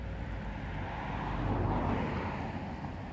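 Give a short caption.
A steady engine hum runs under wind on the microphone.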